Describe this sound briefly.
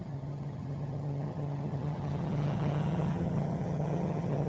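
Wind buffeting the camcorder microphone in gusts. Mid-way a motor vehicle passes: a low engine hum with tyre noise swells to a peak and fades again.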